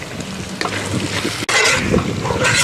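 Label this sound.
frying pan stirring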